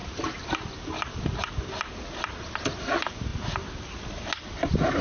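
Kitchen knife slicing a red bell pepper into strips on a wooden cutting board: crisp cuts through the pepper, each ending in a sharp tap of the blade on the board, roughly two taps a second.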